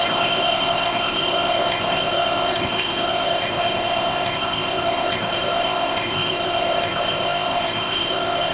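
Okamoto ACC 8-20 DX automatic surface grinder running under automatic feed: a steady hum with several held tones from its spindle and hydraulic drive, and a faint tick a little more than once a second.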